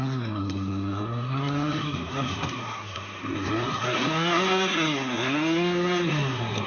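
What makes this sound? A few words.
off-road vehicle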